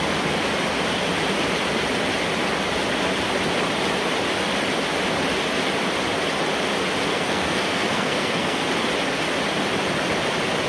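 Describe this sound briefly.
Water rushing and churning steadily through a large metal culvert pipe, pouring past the broken-up beaver dam, heard from inside the pipe.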